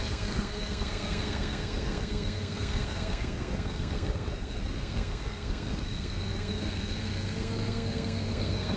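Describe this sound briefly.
3DR Solo quadcopter's electric motors and propellers whirring, heard from the camera on board.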